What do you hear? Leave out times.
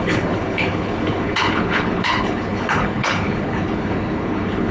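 Forks, spoons and chopsticks clinking and scraping against plates and a baking tray as people eat: about a dozen irregular sharp clinks.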